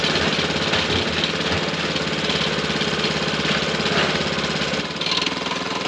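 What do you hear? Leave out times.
Mustang gasoline plate compactor running, its engine driving the vibrating plate over loose crushed rock to compact the fill.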